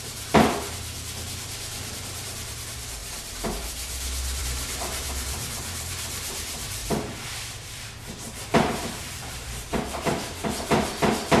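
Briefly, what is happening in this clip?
Hand-sanding body filler on a Land Rover bonnet: continuous scratchy rubbing of abrasive paper over the filled panel.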